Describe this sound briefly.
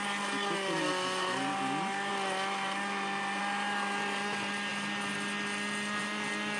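Countertop blender running steadily at high speed, grinding chopped coconut pieces with a little water into coconut milk.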